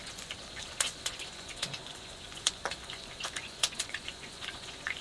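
Pork belly sizzling on a grill pan, with fat spitting in irregular sharp pops over a steady hiss.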